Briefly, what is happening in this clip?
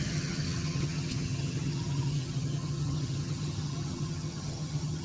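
A motor vehicle's engine runs steadily with a low hum.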